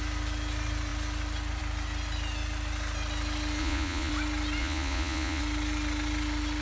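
Honda S2000's F20C four-cylinder engine idling steadily, heard close at the front timing chain cover, with a steady whine over the running. At low revs this engine has a subtle rattle that the owner is about 70% sure comes from a failing timing chain tensioner letting the chain slap.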